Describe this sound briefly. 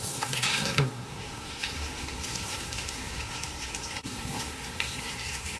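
Whole pompano sizzling on a grill pan in a hot oven, a steady hiss, with a few sharp metallic clicks and knocks of the oven rack.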